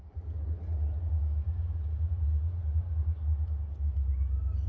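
Deep, steady rumble of two C class diesel-electric locomotives hauling a train toward the listener. It fades in over the first half second.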